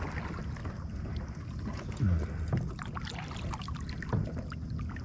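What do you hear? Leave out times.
Kayak paddle dipping and stroking through calm lake water, with splashing and dripping from the blade over a steady low hum.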